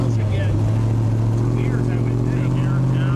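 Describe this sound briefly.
Supercharged 427 ci LS V8 with a 4.5 L Whipple supercharger, heard in the Chevy Vega on the road: a loud, steady engine drone.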